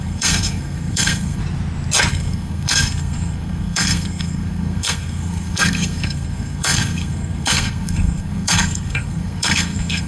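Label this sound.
hoe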